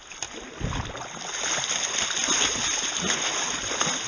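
River water rushing and splashing around kayaks on a shallow rapid, with a low thump about a second in.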